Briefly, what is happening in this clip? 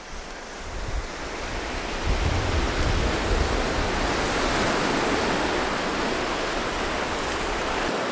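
Ocean surf washing over a rocky shoreline, a steady rushing of waves.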